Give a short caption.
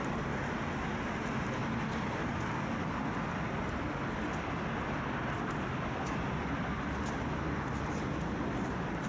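Steady traffic noise.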